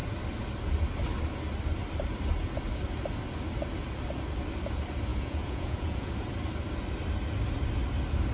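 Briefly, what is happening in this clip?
Steady low rumble of a car's engine and tyres on the road, heard from inside the cabin while driving.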